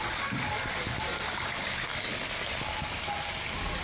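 Wine from burst distillery storage tanks running down a street gutter: a steady watery rush with faint small splashes.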